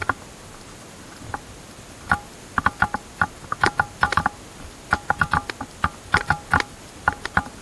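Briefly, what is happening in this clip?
Footsteps on a narrow wooden plank boardwalk: irregular hollow clacking knocks as the loose boards are stepped on and knock together.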